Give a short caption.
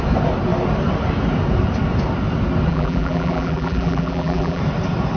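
Steady running noise of an MRT train heard from inside as it travels along the track: a continuous low rumble with no sudden changes.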